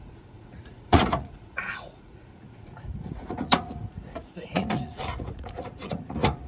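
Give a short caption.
A crowbar prying at the locked metal glove box of a 1964 Chevy Impala.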